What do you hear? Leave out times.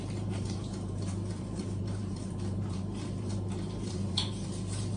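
Wire whisk stirring batter in a stainless steel bowl, its wires clicking and scraping against the metal in a quick, irregular ticking, over a steady low hum.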